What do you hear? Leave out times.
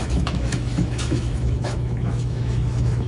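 Puppies' paws and claws scrabbling on a wooden whelping box, a blanket and a rug, making irregular soft clicks and scratches over a steady low hum.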